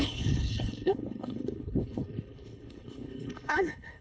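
A person in jeans sliding down a plastic playground slide: a juddering, buzzing rub of fabric against plastic, loudest at the start and fading over about three seconds. A short voice is heard near the end.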